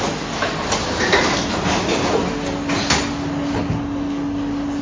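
Singapore MRT train's sliding doors closing, with knocks about one and three seconds in over the rumble of the carriage. A steady hum sets in about two seconds in.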